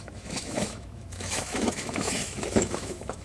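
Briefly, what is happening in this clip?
A fabric storage bag and its contents being handled and pressed into place by hand: irregular rustling, scraping and soft knocks.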